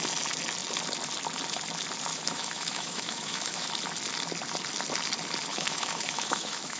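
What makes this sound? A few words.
hiss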